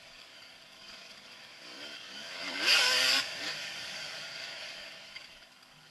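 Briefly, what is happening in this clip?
Dirt bike engine revving up and falling back again and again as the throttle is opened and closed.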